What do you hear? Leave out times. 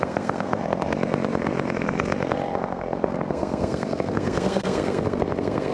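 Gas chainsaw running, revved up and let back down several times.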